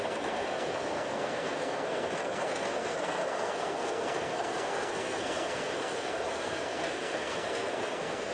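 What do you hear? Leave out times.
Covered grain hopper cars of a freight train rolling past, a steady rolling noise of steel wheels on rail.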